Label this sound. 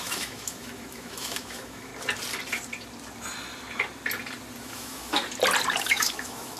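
sink water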